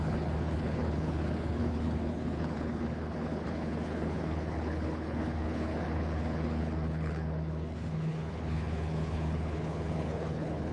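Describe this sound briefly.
Cessna 172 Skyhawk's piston engine and propeller running at full power through the takeoff roll and climb-out, a steady loud drone heard from inside the cabin.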